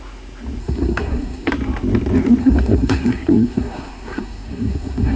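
Handling noise close to a camcorder's microphone: a run of irregular clicks and knocks over uneven low rubbing and bumping, starting about half a second in, as the camera is moved about.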